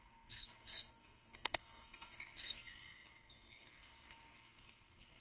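Court shoes squeaking on the badminton court floor in short high-pitched pairs, twice, with a sharp tap about one and a half seconds in.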